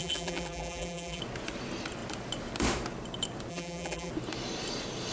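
Light clicks and taps of kitchenware on a granite counter, with one sharp knock about two and a half seconds in and a smaller one near the end.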